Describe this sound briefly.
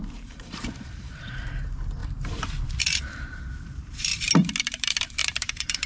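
A few sharp metal knocks, spread out, of oblique blows on a flat screwdriver set against a rusty screw head to loosen it, with scraping and rustling in between.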